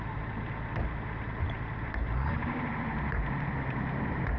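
Off-road 4x4 engine running while pulling a stuck vehicle out on a taut line; its note rises about two seconds in and then holds. Short sharp clicks come roughly once a second.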